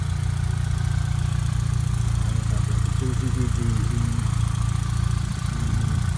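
Toyota Celica GT-S's 1.8-litre 2ZZ-GE VVTL-i four-cylinder engine idling steadily, heard from the open engine bay.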